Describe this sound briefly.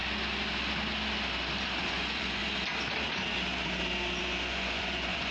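JCB tracked excavator's diesel engine running steadily under hydraulic load as the bucket moves soil, with a few short knocks scattered through.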